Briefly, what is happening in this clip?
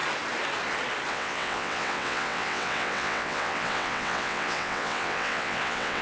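Audience applauding steadily.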